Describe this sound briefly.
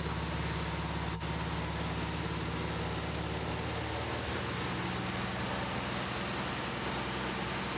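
Air-cooled 36 hp VW flat-four engine running at a fast idle, set high so its 150-amp alternator keeps the battery charging while carrying a space heater's load through an inverter.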